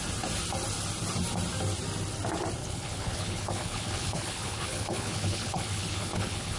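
Minced garlic sizzling in a wok as it is stir-fried, with a slotted spatula clicking and scraping against the pan about every half second.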